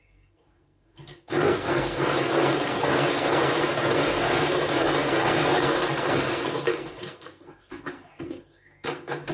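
A sewing machine stitching fabric: one steady run of about five seconds that slows and stops about six and a half seconds in, then a few short bursts of stitching near the end.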